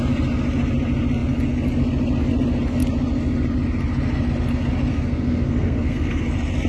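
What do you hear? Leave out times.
Kalka–Shimla narrow-gauge toy train in motion: a steady engine drone with running rumble that holds at an even level.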